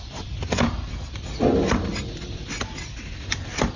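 A flat hoof knife being pushed down through a donkey's hoof horn, paring off slices. Each stroke gives a sharp crack, three loud ones about a second apart with fainter ones between.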